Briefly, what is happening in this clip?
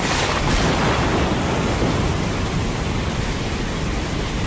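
Heavy rain falling steadily, with thunder through it: low rumbles and about half a dozen sharp cracks spread across the stretch.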